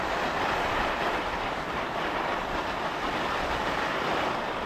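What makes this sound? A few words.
skis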